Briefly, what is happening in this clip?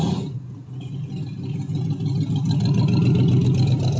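1934 Ford rat rod's engine running loud through its exhaust.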